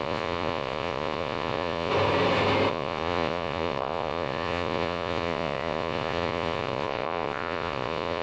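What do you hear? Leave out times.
Monarch 36NN heavy-duty engine lathe running under power: the headstock drive and gearing give a steady mechanical hum with several steady tones as the 32-inch four-jaw chuck turns. The sound shifts slightly a few times.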